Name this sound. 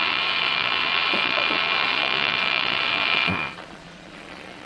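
electric buzz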